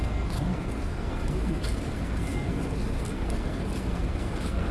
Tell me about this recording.
on abridge across the prinsengracht channel, traffic and people on the street. a boat crossing the bridge. international city scapes - social ambiences and topographic field recordings